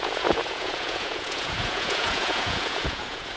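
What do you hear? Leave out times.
Heavy rain pouring onto a road, a dense steady patter of drops on wet pavement.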